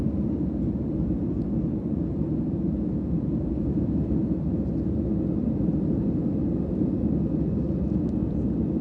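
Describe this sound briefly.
Jet airliner cabin noise: the steady low drone of the engines and rushing air heard from a window seat, even and unchanging throughout.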